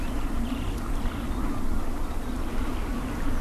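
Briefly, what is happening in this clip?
Wind buffeting the camcorder microphone, a heavy, uneven low rumble with a steady hum beneath it.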